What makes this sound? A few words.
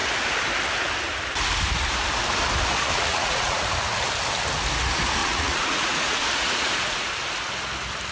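sea waves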